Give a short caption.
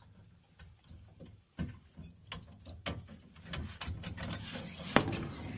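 Steel base of a Harbor Freight drywall lift being unfolded by hand: a run of metal clicks, rattles and clanks as the legs swing out.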